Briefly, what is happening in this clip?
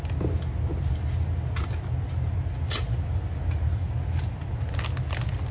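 Sticker labels being peeled off their backing sheet and pressed onto crinkly plastic bags: irregular short peeling rips and plastic rustles, over a steady low hum.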